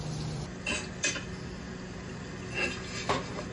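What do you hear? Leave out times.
A ladle knocking and scraping in a stainless steel saucepan as food is served into a bowl.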